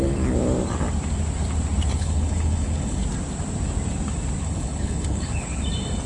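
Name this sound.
cat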